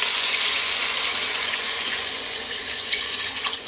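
Water poured from a glass jug into a saucepan of browned beef and tomatoes, a steady splashing pour that tapers off in the last second or so.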